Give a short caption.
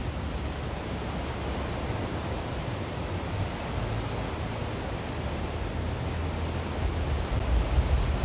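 Steady wash of ocean surf.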